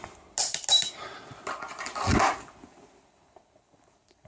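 A quick run of sharp clicks and knocks with a short high beep about a second in, then a single louder thump a little after two seconds.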